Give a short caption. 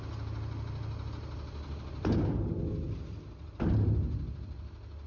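Tata dumper truck's diesel engine running steadily with the tipper body raised after tipping sand.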